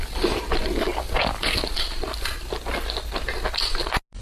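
A person chewing food close to a lapel microphone: irregular wet smacks and small crunches. The sound cuts off abruptly near the end.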